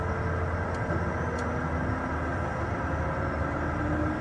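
Steady low rumble and hum of a Challenger 350 business jet rolling along the runway after landing, with a couple of faint ticks.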